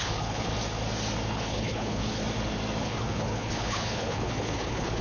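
Steady low machine hum from outdoor machinery, with faint clicks just after the start and again about four seconds in.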